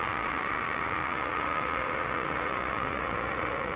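DJI FPV drone's motors and propellers running steadily: a whine at a few slightly wavering pitches over a rushing noise.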